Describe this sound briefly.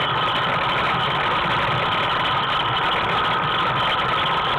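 Steady loud rumble and rattle of a dog-pulled tricycle rolling over asphalt, unbroken throughout.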